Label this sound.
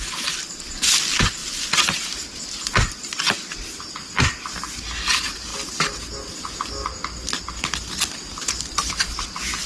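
hoe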